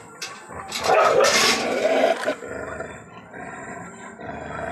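A dog barking and growling; the loudest outburst comes about a second in and trails on for a second or so, with a weaker growl near the end.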